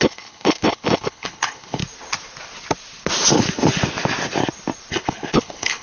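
Computer keyboard keys being pressed: scattered sharp clicks and taps beginning a little under one and a half seconds in, with a louder cluster of strokes about halfway through.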